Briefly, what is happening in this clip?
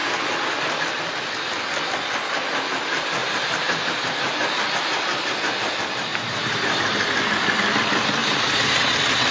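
Model diesel train running along the layout track, a Piko BR110 locomotive hauling container wagons.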